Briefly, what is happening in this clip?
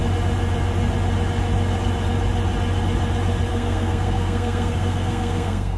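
Kubota DC-105X combine harvester's diesel engine running steadily with a low hum.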